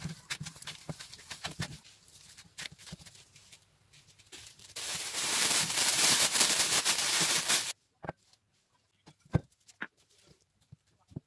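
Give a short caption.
Bread dough being kneaded by latex-gloved hands with melted butter worked in.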